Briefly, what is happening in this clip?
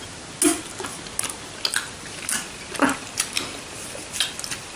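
Eating DIY Japanese candy ramen.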